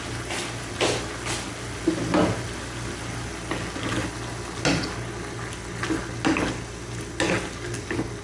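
Wooden spatula stirring squid and vegetables in a nonstick wok, with scattered taps and clicks against the pan over faint sizzling and a low steady hum.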